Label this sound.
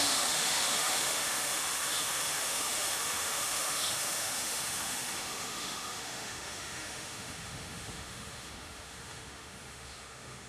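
car engine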